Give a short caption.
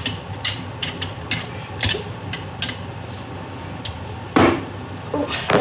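Plastic K'nex rods and connectors of a toy ceiling fan clicking and clattering as they are handled.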